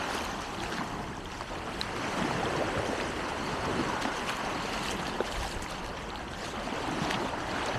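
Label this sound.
ocean waves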